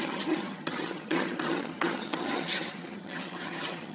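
Chalk writing on a blackboard: scratchy strokes with several sharp taps as the chalk strikes the board, quieter in the last part.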